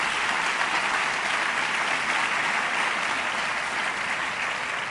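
Audience applauding steadily, welcoming a speaker who has just been introduced.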